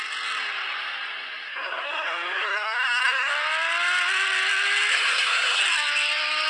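High-revving car engine accelerating. Its pitch sags at first, then climbs steadily for about four seconds and drops sharply about five and a half seconds in, as at an upshift, over a steady rushing hiss.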